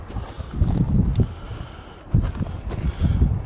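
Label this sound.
footsteps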